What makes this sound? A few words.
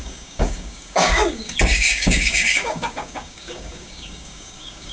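knocking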